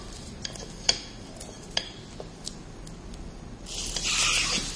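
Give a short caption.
A plastic flea comb clinking against a metal bowl as ticks are combed from a dog's coat and rinsed off: a few sharp clinks.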